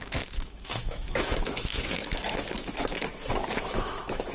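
Clear plastic packaging bag crinkling as it is handled, an irregular run of crackles and rustles.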